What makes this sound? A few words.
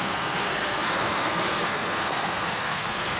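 water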